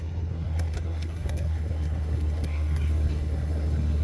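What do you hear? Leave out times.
A steady low rumble throughout.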